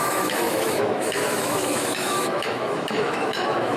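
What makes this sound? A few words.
whipped cream dispenser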